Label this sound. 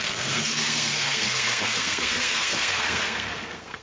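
firework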